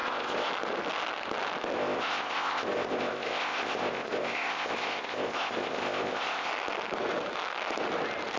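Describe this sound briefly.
Aerial fireworks going off: a loud, dense and unbroken crackling and popping as shells burst into glittering crackle stars.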